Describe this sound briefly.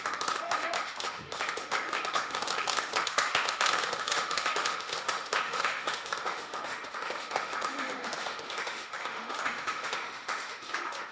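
A group of people applauding in welcome, many hands clapping quickly and unevenly without a break, with voices mixed in.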